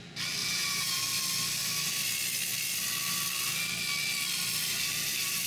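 Cordless electric screwdriver whirring as it drives the screws that hold a radiator to the top panel of a PC case. It starts abruptly just after the beginning, dips briefly about four seconds in, and cuts off abruptly near the end.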